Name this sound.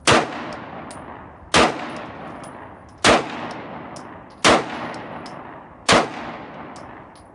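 pistol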